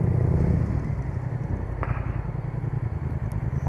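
Motorcycle engine running at low revs with a steady low rumble as the bike makes slow, tight U-turns, with a light click about two seconds in.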